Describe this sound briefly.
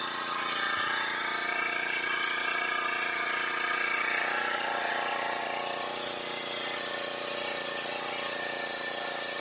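A small petrol engine running steadily at an even speed, getting a little louder through the sound.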